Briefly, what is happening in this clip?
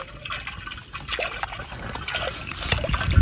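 Cooking oil poured in a thin, steady stream into a large black iron kadai, trickling and splashing into the pool gathering in its bottom.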